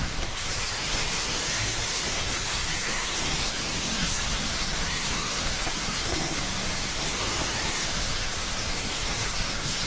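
Steady rush of water, an even noisy roar with no breaks.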